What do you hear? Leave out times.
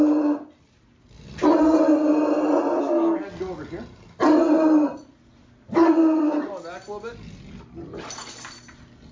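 Bloodhound barking and baying at a stranger.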